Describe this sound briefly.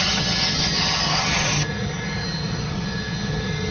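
CNC router spindle running at a steady high speed, its hum holding one pitch while the bit cuts into wood with a rough, hissing noise.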